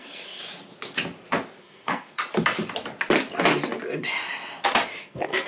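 Small tools and craft supplies clicking and clattering as they are handled and dropped into a toolbox: a run of sharp knocks with some rustling between them.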